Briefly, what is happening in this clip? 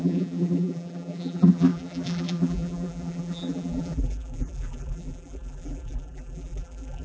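Wind buffeting the microphone on a kayak, with scattered knocks and rattles of fishing gear being handled in the boat.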